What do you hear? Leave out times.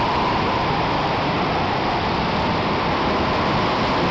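Go-kart engines running continuously during a race inside an enclosed karting hall: a loud, steady din with one engine note that slowly rises and falls as the karts accelerate and slow.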